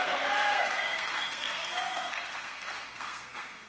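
Congregation applauding, with a voice or two calling out in the first couple of seconds; the clapping gradually dies away.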